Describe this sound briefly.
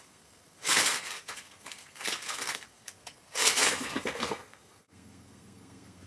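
A clear plastic bag crinkling in five short bursts as a cat pounces on it and paws at it.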